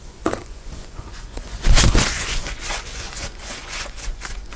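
Handling noises at a painting table: a loud thump with a brief rustle about two seconds in, with a few light clicks and taps before and after it.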